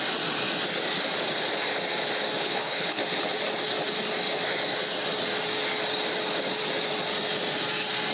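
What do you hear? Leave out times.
Wet/dry shop vacuum running steadily, blowing air through its hose: a loud, even rush of air with a steady motor whine.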